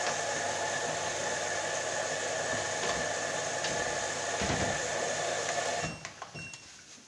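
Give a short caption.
Front-loading washing machine tumbling its drum through the wash, motor running and water sloshing, with a couple of dull thumps.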